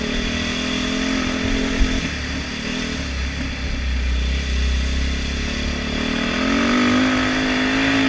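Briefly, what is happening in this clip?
Dirt bike engine running as the bike is ridden up a rough trail.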